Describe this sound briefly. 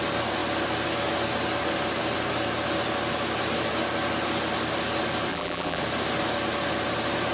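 Walter Helitronic Vision CNC tool grinder running its warm-up program: a steady mechanical hum and hiss with a few steady tones over it, unchanging throughout.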